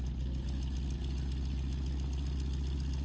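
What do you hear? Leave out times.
Piston engine of a vintage propeller airplane running steadily at idle, a deep even drone.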